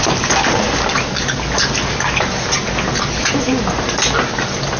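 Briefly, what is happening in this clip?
Eating fried chicken wings up close.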